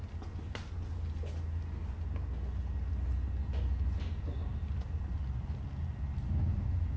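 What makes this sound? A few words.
knocks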